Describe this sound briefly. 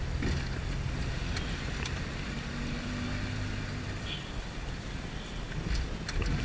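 Small taxi car's engine running, heard from inside the cabin.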